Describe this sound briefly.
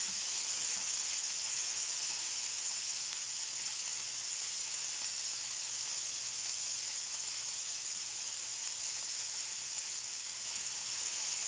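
Chicken pieces sizzling steadily in olive oil in a nonstick pan over a low flame, as they are turned with a silicone spatula.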